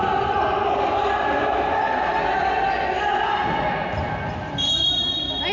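Basketball being dribbled on a gym's hardwood-style court floor, with players' voices calling out and echoing in the hall. A short, steady, shrill whistle blast sounds about four and a half seconds in, typical of a referee's whistle.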